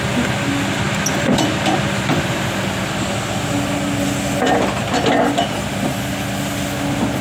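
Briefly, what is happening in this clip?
Kobelco SK220 excavator's diesel engine running steadily, with a higher tone coming and going as the boom works.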